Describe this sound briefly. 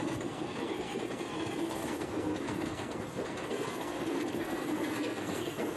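Battery-powered toy train set running along plastic track, the locomotive's motor and wheels making a steady, loud, noisy rattle.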